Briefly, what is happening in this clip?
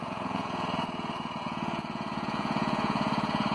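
Small engine of a walk-behind power weeder running steadily while tilling soil.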